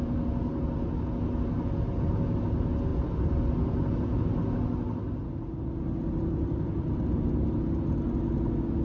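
A vehicle engine running steadily, with a dense low rumble and a constant hum.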